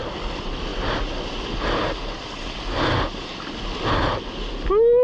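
Sea water rushing and splashing around a surfboard-mounted camera as a surfer paddles prone, swelling with each arm stroke about once a second. Near the end a loud two-part whoop cuts in.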